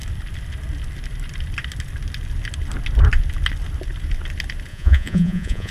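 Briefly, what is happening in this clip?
Muffled underwater sound of water moving against an action camera swimming with a snorkeler: a steady low rumble with faint scattered clicks, and a few thumps.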